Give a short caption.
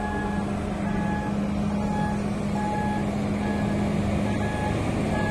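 Heavy truck's reversing alarm beeping in a steady, evenly spaced rhythm over the Scania truck's diesel engine running.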